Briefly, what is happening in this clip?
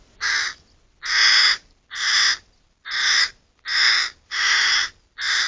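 Hooded crows cawing.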